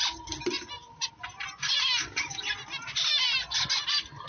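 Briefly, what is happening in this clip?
A colony of zebra finches calling: many short, high chirps coming in quick runs, several birds at once.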